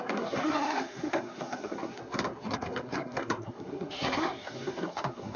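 Cordless drill driving screws into spandrel ceiling panels in two short bursts, about half a second in and again about four seconds in, amid frequent clicks and clatter of the panels being handled.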